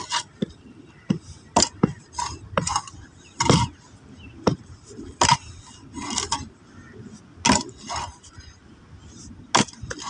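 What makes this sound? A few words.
hoe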